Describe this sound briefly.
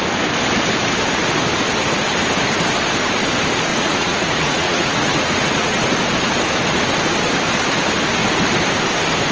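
Mountain stream rushing over rocks and shallow rapids: a steady, even rush of water.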